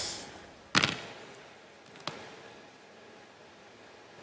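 Sharp thumps of a performer on the stage floor as she drops down and sits: a loud one at the start, another about a second in, then a small knock a little after two seconds.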